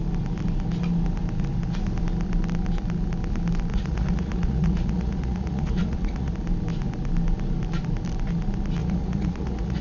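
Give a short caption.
Steady low hum of room tone, with faint, scattered small ticks and scrapes from painting tools being handled.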